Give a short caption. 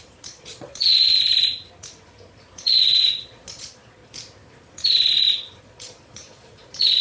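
Female prinia (prenjak) giving its rapid 'ngetir' trilling call, the female's call that draws males.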